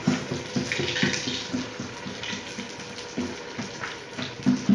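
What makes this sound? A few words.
frying oil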